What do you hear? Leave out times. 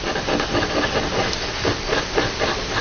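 A marker scribbling on paper in quick back-and-forth strokes, colouring in a small circle on a printed tracker sheet.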